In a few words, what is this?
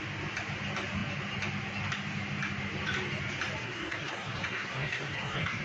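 ticking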